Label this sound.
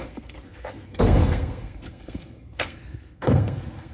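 thump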